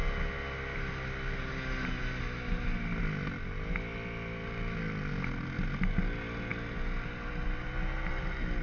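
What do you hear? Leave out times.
Dirt bike engine heard from the rider's helmet, revving up and down as it rides a dirt track. The pitch drops and climbs again several times as the bike slows and accelerates, with wind rushing over the microphone.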